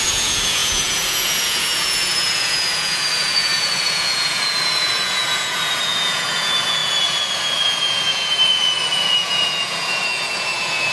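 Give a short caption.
Garrett/Honeywell 85 series gas-turbine APU running earth-shatteringly loud at idle with no pneumatic or electrical load: a steady roar with a high whine.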